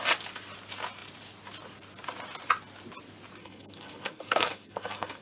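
Paper pages of a workshop manual being turned and rustled by hand, in short scattered bursts with a sharp tap just under two and a half seconds in.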